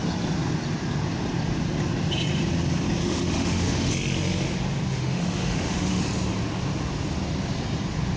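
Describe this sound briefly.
Busy street traffic: engines of cars, motorcycles and motor rickshaws running and passing close by, with a steady hum of traffic throughout.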